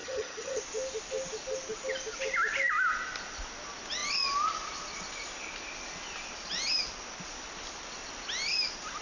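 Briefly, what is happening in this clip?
Several birds chirping and calling, with quick high chirps and sweeping whistles throughout.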